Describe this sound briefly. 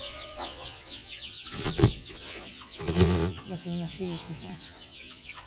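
Chicks peeping in a steady stream of short, high, falling chirps, with hens clucking among them. A few sharp knocks cut in.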